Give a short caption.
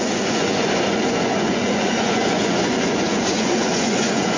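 An electric multiple unit approaches and runs past along the platform, with the rumble and clickety-clack of its wheels on the rails.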